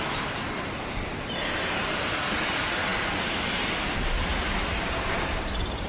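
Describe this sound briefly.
Steam locomotive letting off steam.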